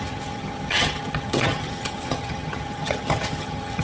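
A deck of oracle cards being shuffled by hand, heard faintly as a few soft, scattered clicks and rustles of card on card. A faint steady high hum runs underneath.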